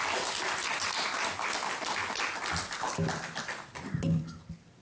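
Audience applauding, the clapping thinning out and fading away over about four seconds. Near the end come a couple of dull thumps, then near silence.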